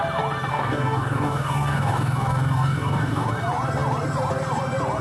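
A siren in a fast yelp, its pitch sweeping up and down about three times a second without a break. Under it a car engine runs low and swells as a Suzuki SUV passes close, loudest about two to three seconds in.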